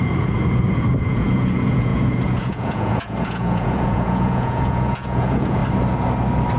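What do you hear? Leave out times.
Steady jet turbine noise.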